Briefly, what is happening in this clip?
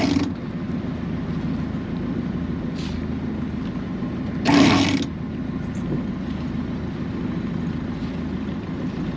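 A boat engine running steadily at low revs, with scattered light clicks.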